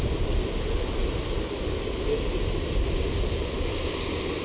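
Steady rush of water pouring from a dam's outlet gates, with wind rumbling unevenly on the microphone.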